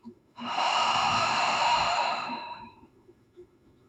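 A woman's deep breath taken slowly and audibly through the mouth: one long breath of about two seconds, starting about half a second in and fading out at the end.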